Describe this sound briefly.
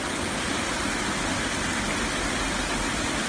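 Heavy rain falling onto flooded pavement: a steady, even hiss of drops splashing into standing water, with runoff flowing across the surface.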